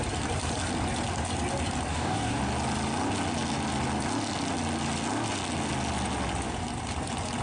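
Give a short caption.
Drag-racing car engines idling with a loud, heavy rumble.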